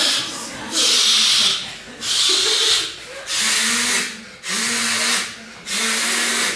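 A man vocally imitating something being inflated: about six hissing puffs of breath, roughly one a second, some with a low hum under them.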